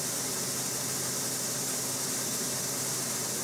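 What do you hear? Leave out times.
Five-fan gravity separator running: its fans blowing air up through the seed deck make a steady loud drone, a constant hum with a strong high hiss on top.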